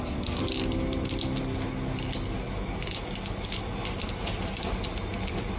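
Light, irregular plastic clicks and ticks from an S.H.Figuarts Guts Berserker Armor action figure as it is handled and posed, with its joints and armor pieces clicking under the fingers.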